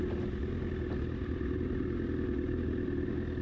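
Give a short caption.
Sport motorcycle's engine running steadily under the rider, heard from the bike itself over a low rumble of road noise.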